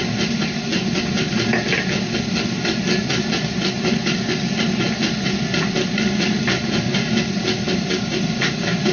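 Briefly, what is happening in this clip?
Stuart Twin Victoria twin-cylinder model steam engine running steadily on live steam: a fast, even beat of ticks over a continuous hiss of steam, with a few sharper clicks along the way.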